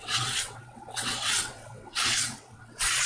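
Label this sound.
petting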